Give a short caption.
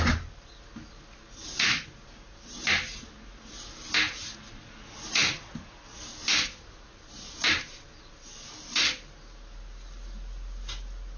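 A kitchen knife chopping a half-frozen block of clown knifefish paste into chunks on a cutting board.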